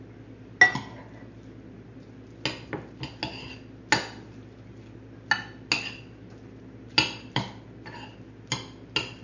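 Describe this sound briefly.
Metal fork clinking and scraping against a glass bowl as avocado is mashed.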